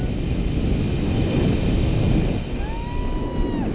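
Airflow rushing and buffeting over the action camera's microphone in flight, a loud steady rumble throughout. About two and a half seconds in, a woman's high held whoop lasting about a second.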